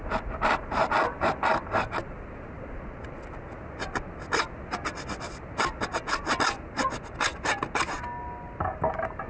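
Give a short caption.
Hacksaw cutting through a bamboo pole.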